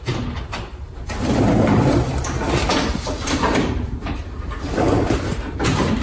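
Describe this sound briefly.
Hands handling car body parts and brackets.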